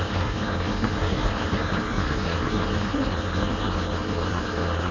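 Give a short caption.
Motorcycle engine running steadily at road speed under heavy wind rumble on a bike-mounted microphone.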